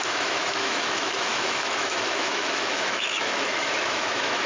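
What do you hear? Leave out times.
Steady rushing hiss of water.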